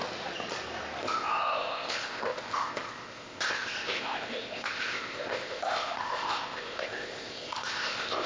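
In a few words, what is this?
pickleball paddle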